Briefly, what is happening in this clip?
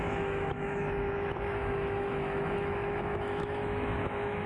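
Racing swamp buggy's engine running hard at a steady pitch, heard from on board, with water spray and wind noise rushing over it.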